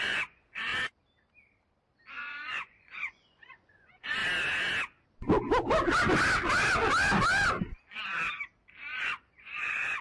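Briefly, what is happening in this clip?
A monkey calling loudly.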